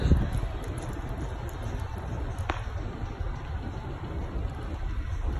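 Low rumble and uneven thumps from a handheld phone microphone carried while walking, with a single sharp click about two and a half seconds in.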